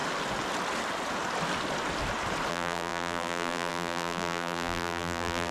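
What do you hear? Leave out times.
River current rushing over a shallow riffle close by, a steady broad rush of water.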